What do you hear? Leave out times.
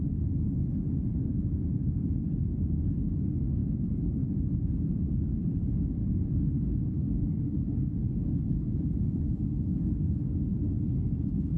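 Cabin noise of a Boeing 737 airliner climbing out after takeoff: a loud, steady low rumble of jet engines at climb thrust and rushing air, heard from a window seat.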